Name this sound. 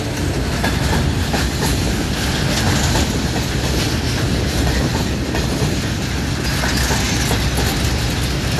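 freight train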